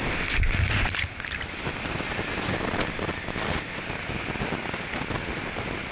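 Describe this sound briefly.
Rushing river whitewater heard from a kayaker's camera as the kayak runs a rapid.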